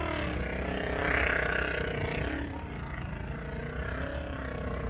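Off-road race car engine running, with a louder rush of noise about a second in.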